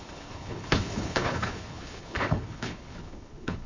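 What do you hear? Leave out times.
A handful of sharp knocks and clicks at irregular intervals over quiet room tone, the sound of someone moving about a bedroom.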